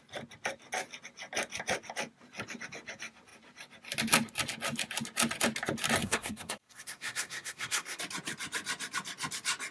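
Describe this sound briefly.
Hand-sanding painted wood with sandpaper.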